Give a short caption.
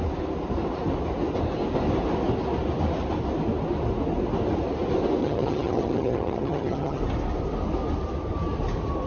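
R62A subway train running between stations, a steady loud rumble of wheels on rail with clickety-clack over the rail joints, heard from inside the car.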